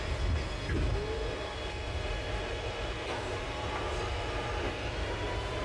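Interior running noise of an R211T open-gangway subway car: a steady low rumble of wheels on rail, with two sharp knocks about half a second in and faint high whining tones later on.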